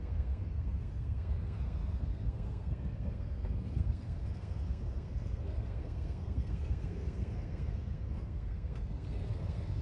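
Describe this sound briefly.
Empty covered grain hopper cars of a freight train rolling past close by: a steady rumble of steel wheels on the rails.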